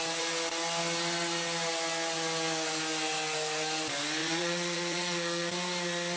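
Chainsaw with a mini mill attachment ripping lengthwise through an old timber, the engine running steadily at high speed under load. Its pitch dips briefly about three and a half seconds in, then recovers as the cut carries on.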